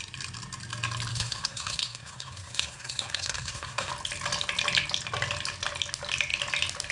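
Hot oil sizzling and crackling in a non-stick kadai as peeled hard-boiled eggs are placed into it to fry, with a steady spatter of small pops.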